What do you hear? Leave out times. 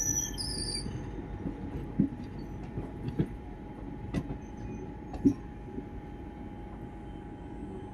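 Train wheels on the track, heard from aboard a moving train.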